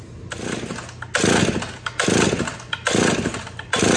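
Stihl 038 AV Super chainsaw's two-stroke engine running on a newly fitted carburetor, revving up in short surges about once a second with a lower tone between. It is running rich on the low-speed side.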